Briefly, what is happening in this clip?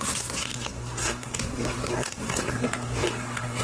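Close-miked biting and chewing of spicy yangnyeom-sauced Korean fried chicken, a dense run of crunches and crackles from the fried coating.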